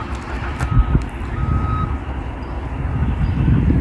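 A vehicle's reversing alarm beeping three times, evenly spaced under a second apart, over a steady low rumble. A sharp knock sounds about a second in.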